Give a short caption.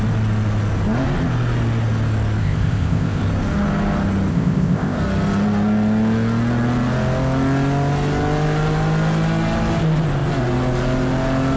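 BMW E36 race car engine heard from the cockpit at full load, pulling hard with its pitch climbing steadily through each gear.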